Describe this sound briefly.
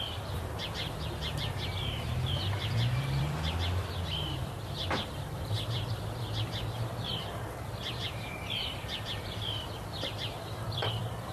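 Birds chirping busily over a steady low background rumble, with a couple of faint clicks.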